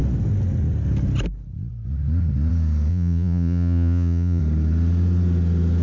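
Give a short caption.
Arctic Cat snowmobile engine running under steady throttle, with wind rush.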